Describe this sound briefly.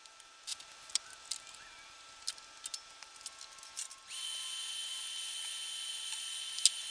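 Short, loud welding tacks, about nine, several in pairs, joining a square steel-tube frame.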